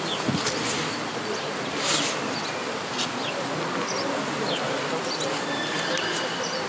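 Small birds chirping repeatedly in short, falling notes over a steady background hiss, with a brief rush of noise about two seconds in.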